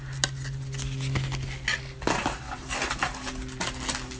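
Hands handling a small paper-tagged ornament and rummaging in a cardboard box: light rustles, scrapes and clicks scattered throughout, busiest about two seconds in.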